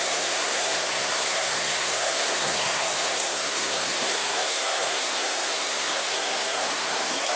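Steady splashing of a public fountain's water jets, mixed with the chatter of a crowd of passers-by, with a few light clicks.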